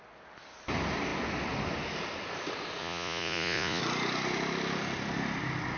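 Street traffic, starting suddenly about half a second in: the noise of passing vehicles, with a motor engine's hum growing louder from about two and a half seconds in as a motor scooter approaches.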